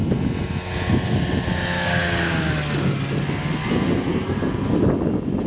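Two-stroke Rotax 582 engine of a Murphy Renegade Spirit biplane at power as it flies past low in an aborted landing, its pitch dropping as it passes. Gusty wind rumbles on the microphone.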